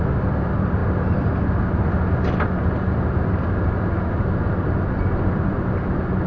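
Motorhome engine and road noise heard inside the cab while driving slowly, a steady hum with a low drone. A single short click about two and a half seconds in.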